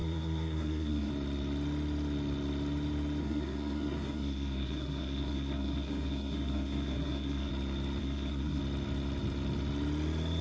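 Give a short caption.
Rotax 912iS fuel-injected 100 hp flat-four aircraft engine turning its propeller at ground idle, moments after its first start.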